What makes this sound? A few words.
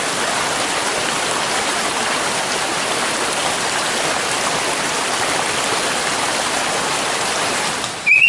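Baltimore oriole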